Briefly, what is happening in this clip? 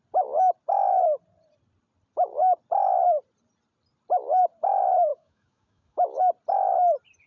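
Spotted dove cooing.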